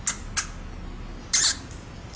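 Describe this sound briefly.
A hamster rustling and crunching in wood-shaving bedding.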